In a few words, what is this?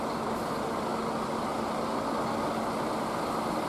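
bus engine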